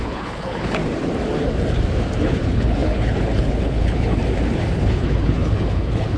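Wind buffeting the microphone: a steady, low rumbling noise, with water moving faintly underneath.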